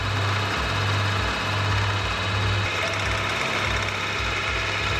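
Milling machine running with an end mill cutting scallops into a knurled clamp handle held in a collet block: a steady metal-cutting noise over the spindle's hum.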